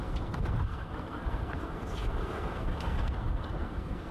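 Wind buffeting the microphone in a steady low rumble, with a few faint knocks and rustles as the gaff and wingsail are lowered.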